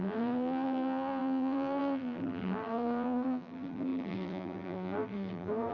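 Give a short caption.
A rally car engine driven hard on a gravel stage. The revs climb and fall again and again, with sudden drops in pitch at several points.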